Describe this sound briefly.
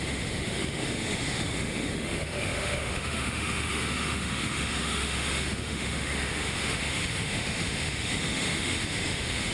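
Airflow rushing over a camera mounted on the wing of a Van's RV-8A light aircraft in flight.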